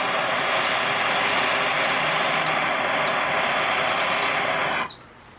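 Propane torch flame hissing steadily as it heats aluminium to melt an aluminium brazing rod into a slit. The hiss cuts off suddenly about four and a half seconds in.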